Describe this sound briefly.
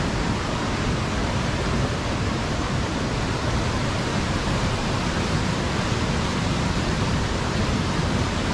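Waterfall and the rocky cascades of the river below it, rushing steadily with no change in level.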